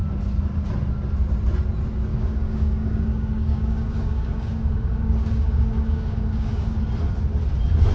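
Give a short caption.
Bus in motion.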